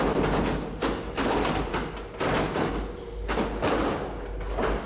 ratingen, cromforder allee, cromford museum - ratingen, cromforder allee, cromford museum 3
zentraler wasserantrieb der cromford web-
maschinen - langsamer anlauf und betrieb
soundmap nrw
topographic field recordings and social ambiences